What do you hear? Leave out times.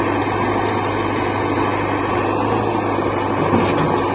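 Diesel engines of a JCB 3DX backhoe loader and a Mahindra 475 DI tractor running steadily at idle, an even mechanical drone.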